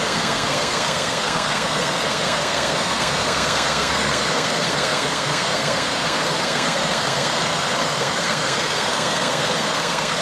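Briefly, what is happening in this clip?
Clear mountain stream running, a steady, unbroken rush of water.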